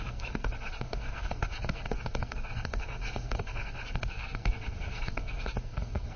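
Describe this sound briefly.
Stylus tapping and scratching on a tablet screen in quick, irregular strokes as words are handwritten.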